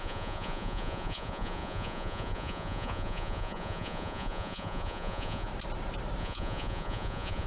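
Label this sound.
car interior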